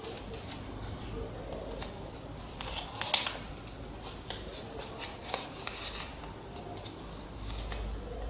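Sheet of paper crinkling and rustling as hands fold and press it into an origami crane, in scattered short crackles, the sharpest a little over three seconds in.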